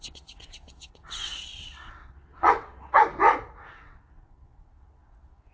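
A dog barks three times in quick succession, about two and a half seconds in. Before that there is a quick run of faint high ticks and a short, quieter noisy sound.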